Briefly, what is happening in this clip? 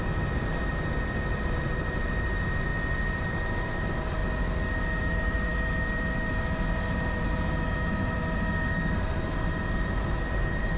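Helicopter engine and rotor noise: a steady whine over a dense low rumble.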